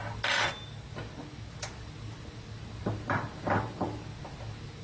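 Sharp clicks and taps of a Sig P365 pistol slide and a bench vise being worked while the extractor's coil pin is removed. The loudest click comes about half a second in, then a few lighter ones and a quick cluster of four or five a few seconds later.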